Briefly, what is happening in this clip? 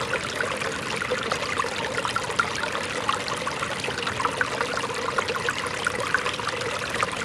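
Shallow rocky stream babbling and trickling over stones, a steady even sound.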